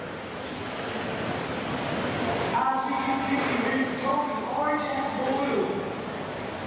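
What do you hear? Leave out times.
Electric motors of 1/10 scale radio-control touring cars whining, the pitch rising and falling over and over as the cars accelerate and brake through the corners.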